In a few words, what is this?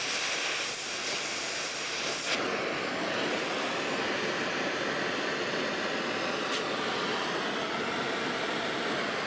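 gas torch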